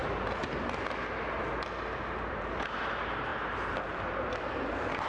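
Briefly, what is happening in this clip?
Ice hockey rink at practice: skate blades scraping the ice under a steady noise, with scattered sharp clacks of sticks and pucks and a constant low rumble beneath.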